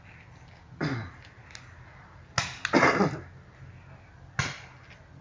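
Sharp pops from the paintball game: one about half a second in, a quick cluster of three near the middle, and one more a little over a second later.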